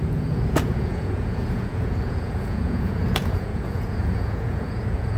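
Chainsaw cutting out right at the start, then faint low outdoor background with two sharp clicks, about half a second in and again about three seconds in, as the stopped saw is handled against the log.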